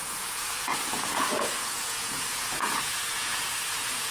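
Cauliflower and green vegetables sizzling in a frying pan as a spatula stirs them, with scattered scrapes and knocks of the spatula against the pan; the sharpest knock comes a little after the middle.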